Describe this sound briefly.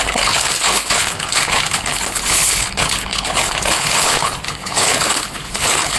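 Clear plastic bag and cloth wrapper crinkling and rustling as a sterile instrument tray is unwrapped by hand, with many quick, irregular crackles.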